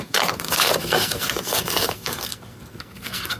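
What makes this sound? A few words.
paper money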